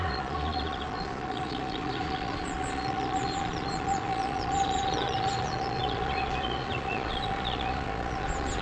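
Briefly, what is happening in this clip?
Small birds chirping and calling over and over, over a steady distant hum.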